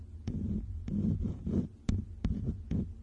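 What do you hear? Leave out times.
Fluffy makeup brushes swept over the phone's microphone in ASMR brushing.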